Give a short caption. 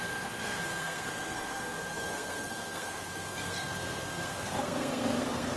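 LeisuWash touchless car wash spraying water and foam under high pressure: a steady hiss.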